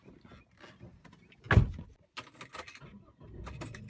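Car door shut once with a heavy thud about halfway through, amid small clicks and knocks of a camera being handled inside the car.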